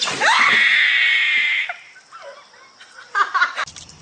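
A girl screams, high-pitched and held for about a second and a half after a quick rise in pitch, as a bucket of ice water is dumped over her.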